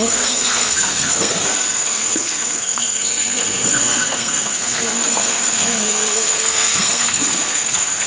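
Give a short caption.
Steady, high-pitched buzzing of a rainforest insect chorus.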